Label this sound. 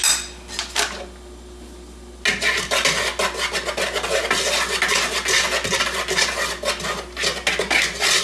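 whisk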